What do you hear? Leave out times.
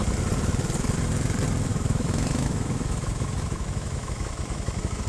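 Trials motorcycle engine idling steadily at close range, an even rapid beat of firing pulses.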